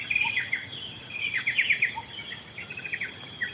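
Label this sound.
bird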